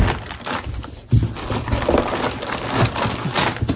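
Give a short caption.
Clear plastic wrapping around an inverter crinkling and rustling as it is pulled back by hand, with a few louder knocks as the packaging and unit shift in the cardboard box.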